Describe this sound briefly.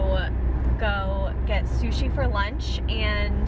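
A woman talking inside a moving car, over the steady low rumble of the car's cabin as it is driven.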